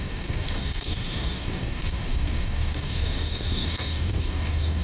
Soundscapes > Nature
Fire Outside Near Lake, NSW, Australia
Lake, Fire, Outside, Near